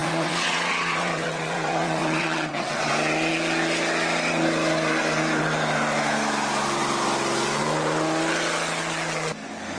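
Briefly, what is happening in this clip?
Lifted Cummins-diesel pickup doing a burnout: the engine is held at steady high revs, with a hiss of spinning tires underneath.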